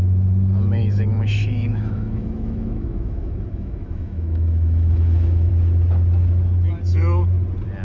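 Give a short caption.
The freshly rebuilt engine of a 1993 BMW E34 wagon, heard from inside the cabin, pulling away on its first test drive. Its pitch climbs in three pulls.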